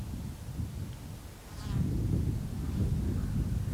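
Wind buffeting the microphone, a steady low rumble, with one faint brief higher sound just before the middle.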